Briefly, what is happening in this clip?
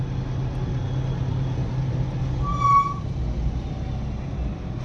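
Eicher Pro 2114XP truck's four-cylinder diesel engine running steadily under way, heard from inside the cab with road noise.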